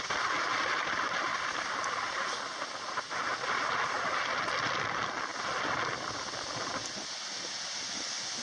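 Strong wind blowing across the microphone of a moving bicycle, mixed with its tyres rolling over a sand-covered path: a steady rushing hiss that eases about six and a half seconds in.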